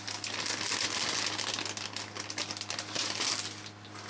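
Plastic packaging crinkling and rustling as it is handled and opened, a dense run of irregular small crackles and clicks.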